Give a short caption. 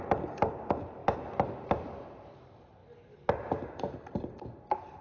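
Wooden pestle beating bean paste against the sides of a wooden mortar.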